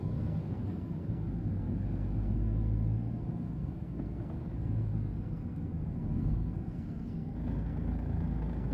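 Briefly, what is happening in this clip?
Heavy truck's diesel engine running with a deep, steady rumble, heard from the cab while creeping in stop-and-go traffic.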